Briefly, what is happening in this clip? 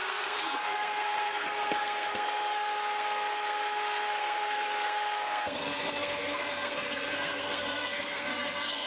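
Woodworking.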